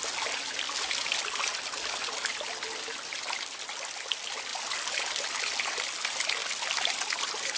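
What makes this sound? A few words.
water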